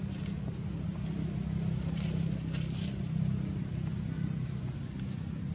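A motor vehicle engine running steadily as a low hum, a little louder in the middle, with a couple of brief light clicks about one and a half and two and a half seconds in.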